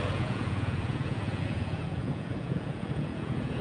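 Motorcycle engine running steadily on the move, a low drone under a constant rush of road and air noise.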